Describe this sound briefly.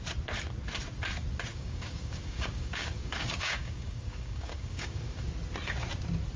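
A tarot deck being shuffled by hand: an irregular run of soft card flicks and slaps, over a steady low hum.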